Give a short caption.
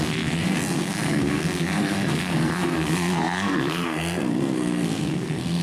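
Several racing dirt bikes' engines revving up and down as the bikes ride the course, with overlapping engine notes rising and falling in pitch.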